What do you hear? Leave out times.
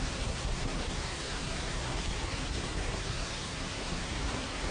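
Wind rushing over the microphone during a parachute descent: a steady, unbroken rush, heaviest in the low end.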